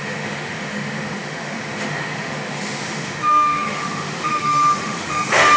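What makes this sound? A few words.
reversing alarm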